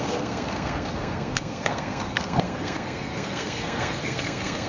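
Wind rumbling on the microphone, with a faint rising whine of a small RC plane's motor as it taxis, and a few light clicks.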